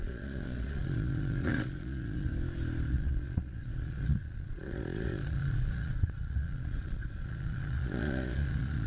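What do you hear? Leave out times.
Racing ATV engine running hard over a rough off-road course, its pitch rising and falling with the throttle, with the machine rattling and knocking over bumps.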